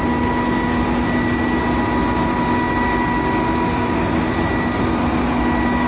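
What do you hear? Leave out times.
Robot vacuum cleaner running as it moves across a tiled floor: a steady motor and fan hum with a faint higher whine over it.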